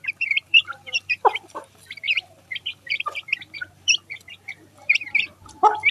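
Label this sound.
chickens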